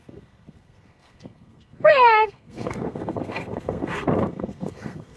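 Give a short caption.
Cane Corso dogs moving about in grass.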